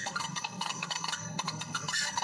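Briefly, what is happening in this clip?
Twin-tub washing machine's spin-dryer motor running.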